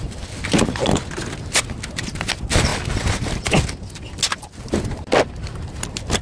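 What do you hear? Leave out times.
Scattered clicks, knocks and rattles of metal and plastic parts being handled and pulled apart by hand on concrete as a scrapped LG dehumidifier is dismantled.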